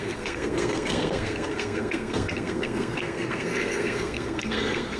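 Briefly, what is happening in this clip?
A person biting and chewing crispy fried chicken nuggets, with many small irregular crunches and clicks.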